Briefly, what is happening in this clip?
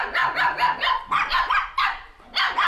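Several young dogs and puppies barking and yapping in rapid, overlapping bursts.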